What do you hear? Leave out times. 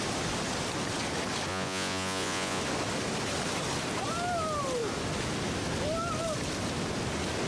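Sea surf: a steady wash of breaking waves on a beach.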